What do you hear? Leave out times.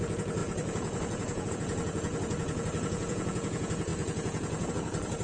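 Engine of a motorised bangka (Philippine outrigger boat) running steadily under way, loud with a fast, even pulse.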